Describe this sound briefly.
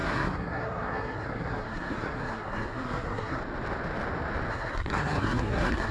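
Strong wind buffeting the microphone: a loud, steady rushing noise with no engine, since the model is an unpowered slope-soaring glider.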